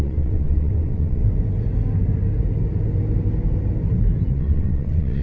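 Steady low rumble of a car's engine and tyres, heard from inside the cabin as the car drives.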